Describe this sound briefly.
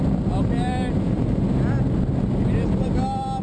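Small propeller plane's engine droning loudly and steadily, heard from inside the cabin.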